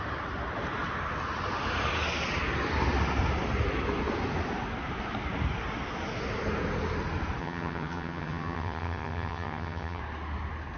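Road traffic passing on the street: car tyre and engine noise swelling and falling away, once about one and a half seconds in and again about five and a half seconds in, over a steady low rumble.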